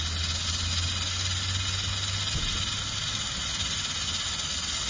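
Aluminium stovetop pressure cooker hissing steadily as steam escapes past its weighted valve, the sign that it is up to pressure and cooking, over a steady low hum.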